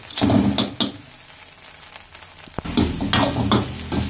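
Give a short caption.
Steel spatula scraping and tossing egg fried rice in a large iron kadai, stroke after stroke, over the frying rice.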